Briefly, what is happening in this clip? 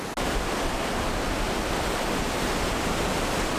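Sea surf: waves surging and breaking against rocks in a continuous rushing wash.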